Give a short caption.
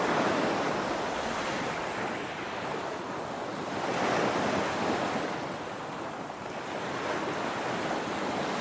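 Small ocean waves breaking and washing up a sandy beach.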